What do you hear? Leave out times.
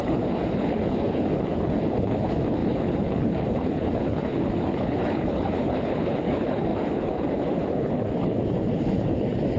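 Honda CRF250L single-cylinder motorcycle being ridden hard, its engine running under heavy wind roar on a helmet-mounted camera.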